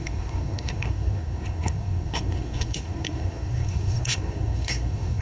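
Small scattered clicks and scrapes of a metal pick working dirt out of the channels of a vintage Victorinox Swiss Army knife, then a few sharp metallic snaps near the end as the knife's tools are worked, the loudest just before the end.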